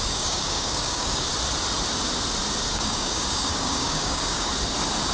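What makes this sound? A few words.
lighter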